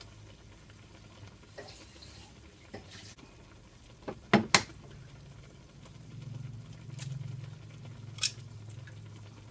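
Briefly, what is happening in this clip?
An egg tapped against a hard edge.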